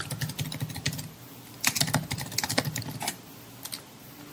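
Typing on a computer keyboard: two quick runs of keystroke clicks, the first stopping a little over a second in and the second ending a little after three seconds.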